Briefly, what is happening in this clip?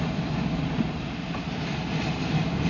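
Freight train of tank cars and covered hoppers rolling past: a steady rumble of steel wheels on rail, with scattered clicks as the wheels cross rail joints.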